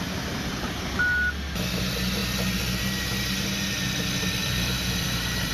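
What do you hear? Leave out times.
Komatsu D31P crawler bulldozer's diesel engine running steadily as the dozer pushes soil.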